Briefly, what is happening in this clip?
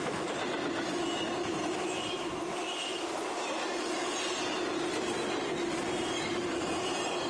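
Double-stack intermodal well cars rolling past close by: a steady, loud rolling noise of steel wheels on the rails, with a thin high wheel squeal that comes and goes.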